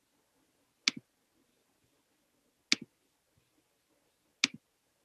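Three clicks of a computer mouse button, spaced nearly two seconds apart, each a sharp press followed by a softer release, over near silence.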